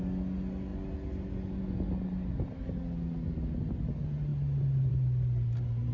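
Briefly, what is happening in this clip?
Fiat X1/9's mid-mounted 1.5-litre four-cylinder engine running under way, heard from inside the cabin over road noise.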